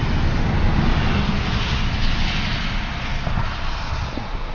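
Road noise from a passing vehicle: a steady rushing that swells about one and a half seconds in and slowly fades, over a low rumble.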